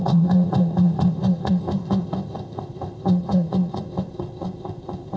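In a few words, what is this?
boat engine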